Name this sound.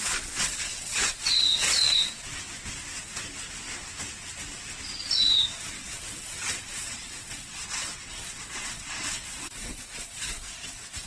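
plastic gloves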